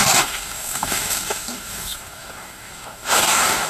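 Restrained water buffalo blowing out two loud, heavy breaths through its nose, one right at the start and another about three seconds in, with faint small clicks between.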